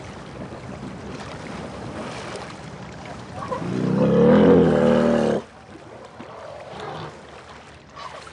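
Water trickling and splashing in a pool where elephants are wading. About three and a half seconds in, a loud, low-pitched call with a growling edge sounds for about two seconds and then cuts off.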